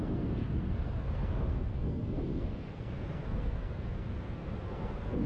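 Wind buffeting the microphone over the steady wash of ocean surf breaking on a sandy beach.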